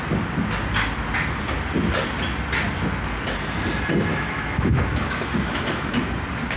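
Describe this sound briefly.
Irregular metallic clicks and knocks of hand tools and brake parts being handled at a car's front wheel during a brake pad change.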